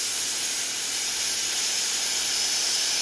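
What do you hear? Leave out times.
Eastwood Versa Cut 60 plasma cutter cutting through a rusty steel truck frame, its arc and air jet making a steady loud hiss.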